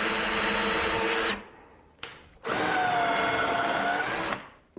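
Cordless drill/driver running in two bursts, driving screws into wood: one run stops about one and a half seconds in, and a second run starts a second later and lasts about two seconds.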